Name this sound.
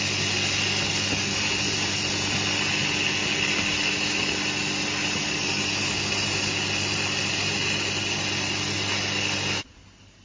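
pressure cooker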